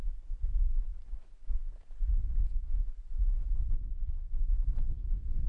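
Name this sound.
sigh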